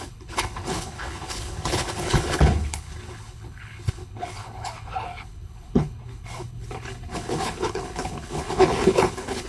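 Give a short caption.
Cardboard box being unsealed and opened by gloved hands: scraping and rustling of the cardboard flaps.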